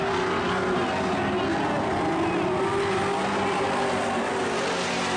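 A pack of dirt-track race trucks racing, several engines running hard at once, their pitch rising and falling as they pass.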